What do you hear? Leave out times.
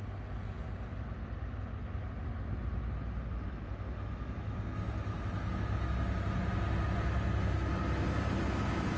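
Freight train approaching from a distance and passing close by, its locomotive and wagons rumbling on the rails.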